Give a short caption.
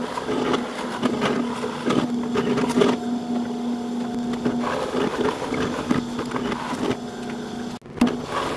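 Drill press running, its bit boring into a wood block: a steady motor hum under the noise of the bit cutting.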